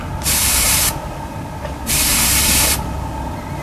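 Iwata HP-M1 single-action airbrush test-spraying acrylic primer: two short hisses of air and paint, about a second apart.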